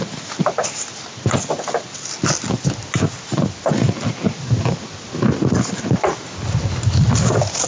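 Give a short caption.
Plastic cling film being pulled from its box and stretched over stainless steel bowls, making irregular crinkling and crackling with a few low thuds as the bowls are handled.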